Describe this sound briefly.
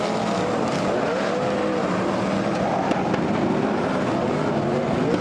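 A pack of winged sprint cars racing, their engines running hard, many at once, with the pitch rising and falling as they throttle up and back off around the track.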